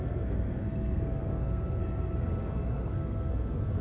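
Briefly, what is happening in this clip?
Helicopter engine and rotor noise heard from inside the cabin in flight.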